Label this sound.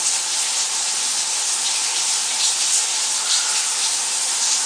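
running water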